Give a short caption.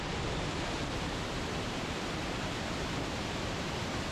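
Steady rush of water from a waterfall, an even noise with no letup.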